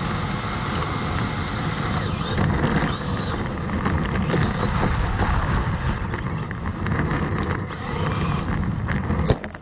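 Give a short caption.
Electric motor and drivetrain of a 1/16-scale Traxxas rally RC car whining as it speeds up and slows down, with tyre noise on rough pavement, heard from a camera mounted on the car.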